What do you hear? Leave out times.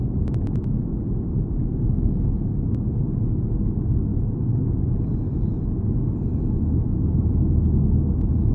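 Steady low road and tyre noise inside a Toyota's cabin at freeway speed.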